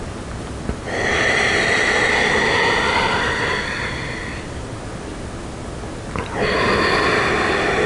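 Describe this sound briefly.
A woman's slow, deep breaths through the nose during a pranayama breathing exercise, heard as long airy rushes.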